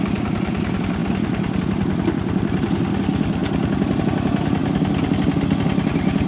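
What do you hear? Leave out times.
Single-cylinder diesel engine of a Quick G1000 two-wheel hand tractor running steadily under load, with a fast, even chug, as its iron cage wheels churn through a flooded rice paddy.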